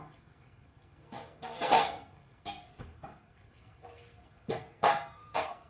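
A series of sharp clatters and knocks, the loudest about one and a half seconds in and again around four and a half seconds in, a few of them leaving a short ringing tone.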